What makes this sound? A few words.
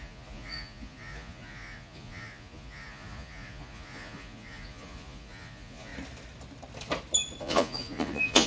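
bird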